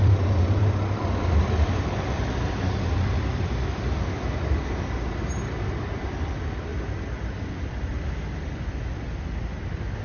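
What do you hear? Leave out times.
Street traffic.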